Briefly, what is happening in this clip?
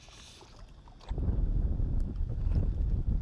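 A small whiting hooked on a topwater lure skittering and splashing at the water's surface as it is drawn to a kayak, heard as light scattered splashes and ticks.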